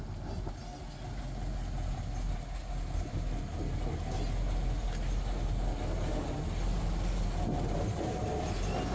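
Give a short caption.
A steady, continuous low engine rumble, like a vehicle running, with no clear change over the whole stretch.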